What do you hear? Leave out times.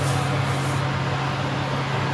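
Steady low mechanical hum, like a motor running.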